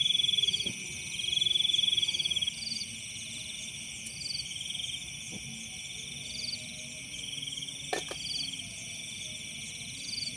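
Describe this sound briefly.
Night chorus of insects and frogs: a steady high ringing from several insects.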